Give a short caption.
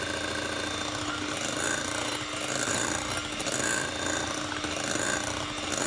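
Electric hand mixer running steadily, its beaters whipping egg whites into meringue in a glass bowl, with a constant motor hum.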